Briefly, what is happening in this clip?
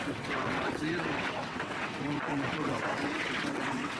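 Indistinct voices of several people talking at a distance, with footsteps on a dirt path as a group walks.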